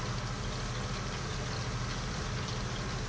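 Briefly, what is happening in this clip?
Steyr 964 Turbo tractor's diesel engine running steadily under load while driving a rotary hay rake, heard from inside the tractor cab.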